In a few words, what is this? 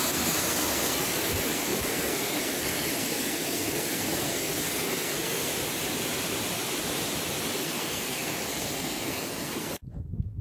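rushing water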